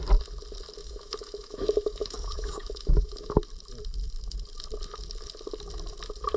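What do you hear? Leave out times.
Moving water, sloshing and gurgling, with scattered short knocks and thumps over a steady hiss.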